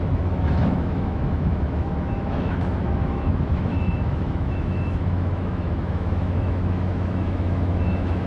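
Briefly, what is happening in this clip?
Steady low drone of a large general cargo ship's engine as the ship glides past close by.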